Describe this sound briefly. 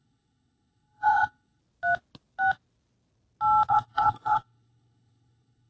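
iPhone keypad touch tones as a phone number is dialed.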